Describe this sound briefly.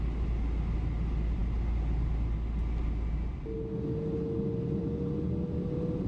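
Boeing 777-200 jet engines at takeoff power and the rumble of the takeoff roll, heard inside the cabin. The engine tone changes abruptly several times.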